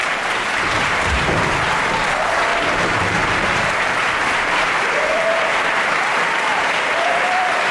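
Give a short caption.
Concert audience applauding.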